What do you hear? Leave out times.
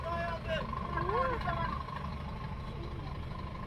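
Heavy truck engines idling in a stalled line of traffic, a steady low rumble with a faint steady whine on top, under voices of people talking in the background.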